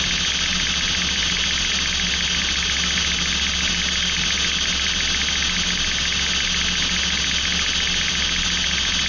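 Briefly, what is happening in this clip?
Aircraft engine and airflow noise heard inside the cockpit in flight: a constant loud drone made of several steady hums and whines, unchanging in pitch throughout.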